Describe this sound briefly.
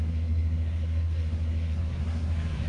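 Tugboat's diesel engine running hard and steadily under load while it pushes a freighter, a deep constant drone.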